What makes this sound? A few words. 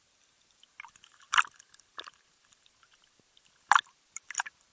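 water splashing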